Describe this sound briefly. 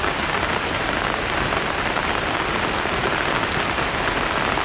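Heavy rain falling steadily, a dense patter of drops on surfaces.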